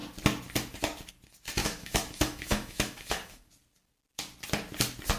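Tarot deck shuffled by hand off-frame: a faint run of soft card clicks, about three or four a second, broken by a short pause about four seconds in.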